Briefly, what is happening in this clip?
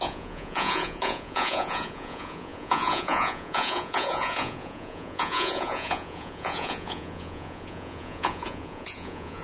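Steel ladle scraping and scooping around a non-stick kadhai and clinking against a steel bowl as fried cashew and almond pieces are lifted out of the ghee.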